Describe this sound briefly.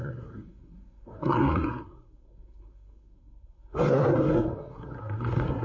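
Big cat roaring.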